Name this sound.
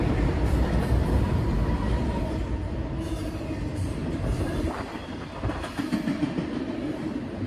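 freight train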